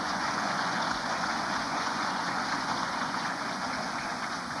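A crowd applauding, a steady wash of clapping, heard on an old archival speech recording.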